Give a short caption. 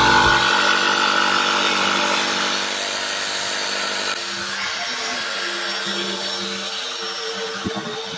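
Bosch jigsaw sawing steadily along a curved line, cutting a hole through a painted pine panel. The saw sound eases slightly in level as the cut goes on.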